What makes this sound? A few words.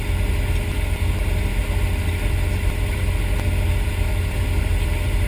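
boat engine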